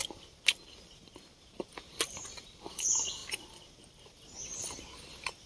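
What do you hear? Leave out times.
A person chewing and biting food, with scattered sharp crunching clicks.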